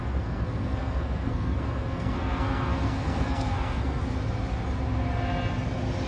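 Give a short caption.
BNSF double-stack intermodal freight train rolling past: a steady low rumble of diesel locomotives and wheels on rail.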